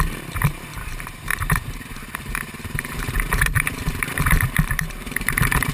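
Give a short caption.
Enduro dirt bike engine running at varying throttle on a rough trail, heard through an action camera's microphone with rumbling wind noise and knocks from the bumpy ride.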